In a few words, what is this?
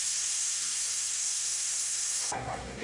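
deep frying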